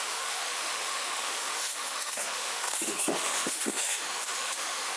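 Steady hiss of background noise, with a few light knocks and rustles between about two and four seconds in as hands handle a roll of floral tape and a wired beaded bud.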